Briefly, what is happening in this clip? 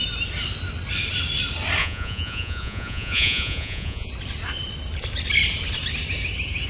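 Many birds chirping and calling together in a busy chorus of short chirps and trills over a steady high insect drone.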